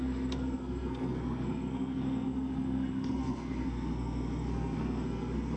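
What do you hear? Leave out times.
Dodge Ram pickup's 8.0-litre V10 engine pulling steadily as the truck climbs a steep dirt hill.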